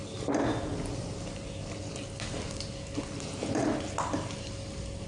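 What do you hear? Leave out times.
Silicone spatula scraping and tapping in a white wok as fried cashews are lifted out of hot peanut oil, with about seven short scrapes spread out among quiet stretches, over the soft sizzle of the oil.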